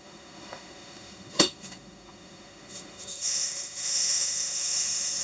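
A sharp metallic click, then a steady high hiss for about two and a half seconds as weighed smokeless rifle powder is poured from a scale pan through a plastic funnel into a brass cartridge case.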